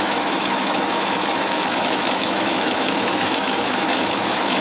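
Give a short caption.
Small clicks and taps of hand work.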